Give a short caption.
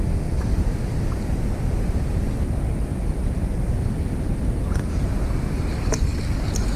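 Wind buffeting the microphone: a steady low rumble.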